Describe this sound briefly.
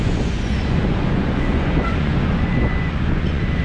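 Heavy diesel engines of SANY SY500 excavators and trucks running steadily.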